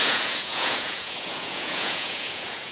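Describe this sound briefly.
Dry fallen leaves rustling and crunching in a leaf pile, in irregular bursts close to the microphone as someone moves through and stirs the leaves.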